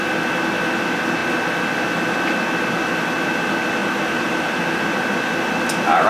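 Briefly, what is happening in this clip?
Steady hum of a CO2 laser engraver's running equipment (exhaust fan, air-assist pump and cooling) with a low flow of air at the nozzle, holding a few fixed tones.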